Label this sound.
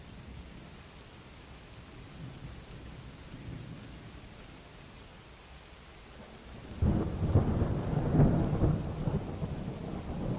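thunderstorm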